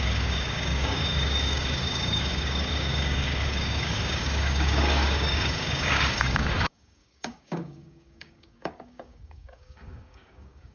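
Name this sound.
cow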